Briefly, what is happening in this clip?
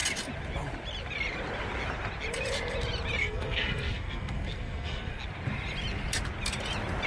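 Steady wind and water noise, with short bird calls coming through now and then and a few sharp clicks.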